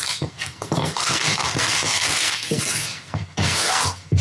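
Cardboard iPad mini retail box being opened by hand: a long rasping tear of its paper seal strip about a second in, with short knocks of the box handled and set on the table.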